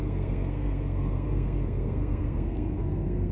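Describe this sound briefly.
Suzuki sportbike engine idling at a standstill, a steady low hum.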